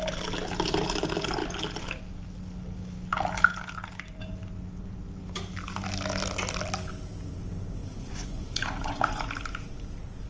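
Blended coconut milk streaming and dripping out of a nut milk bag as it is squeezed, coming in about five separate gushes.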